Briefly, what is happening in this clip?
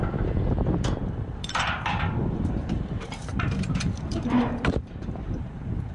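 Pile-driving rig's steel leads and rigging giving irregular metal clanks and knocks over a steady low rumble.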